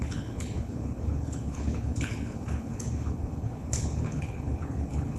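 Close-miked eating sounds: chewing with a few short wet smacks and clicks, roughly every one and a half seconds, over a low steady hum.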